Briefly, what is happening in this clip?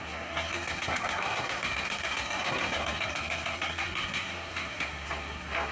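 Tracked hydraulic excavators' diesel engines running under load, pulsing steadily and getting louder and quieter as they dig. A few sharp knocks stand out now and then.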